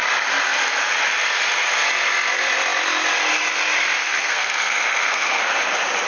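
Electric jigsaw cutting through a thin wooden board. It starts suddenly, runs steadily for about seven seconds, and winds down near the end.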